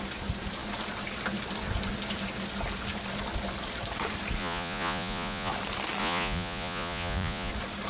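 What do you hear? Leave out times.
Steady hiss of rain.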